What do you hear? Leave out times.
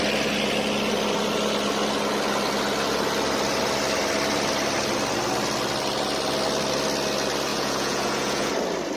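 Two farm tractors' diesel engines running hard under full load in a tug-of-war, coupled rear to rear by a steel bar, with the rear tyres turning on the road.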